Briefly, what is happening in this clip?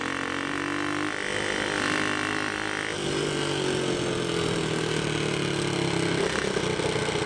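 70cc Chinese ATV engine running as the quad is ridden along at speed, its buzzing note rising and falling as the throttle is opened and eased off.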